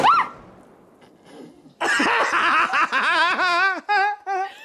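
A sudden loud burst of homemade black powder going off, then a rising "whoa" and, about two seconds in, a long stretch of hearty laughter, wavering and breaking into short "ha"s near the end.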